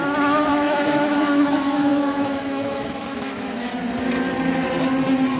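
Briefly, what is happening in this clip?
Race car engines running at speed around a short oval track, a steady droning note whose pitch wavers slightly up and down as the cars go through the turns.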